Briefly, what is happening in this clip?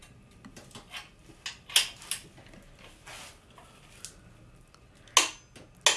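Click-type torque wrench tightening main bearing cap nuts to 63 ft-lb. Short, sharp metallic clicks with a brief ring sound as the wrench breaks at its set torque.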